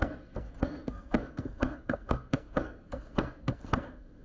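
Pan of cake batter being tapped repeatedly, about four knocks a second, to bring air bubbles up and burst them before baking. The knocks pause briefly near the end.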